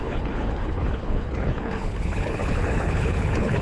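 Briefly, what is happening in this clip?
Mountain bike ridden fast along a dirt singletrack: wind rushing over the camera microphone and tyres rolling on packed dirt, with occasional knocks from bumps.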